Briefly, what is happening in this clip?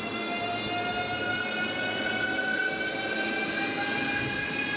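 ES2G Lastochka electric multiple unit pulling away, its traction motors giving a several-toned whine that rises steadily in pitch as the train accelerates.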